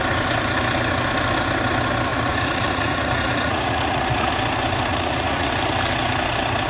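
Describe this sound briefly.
Heavy truck engine idling steadily.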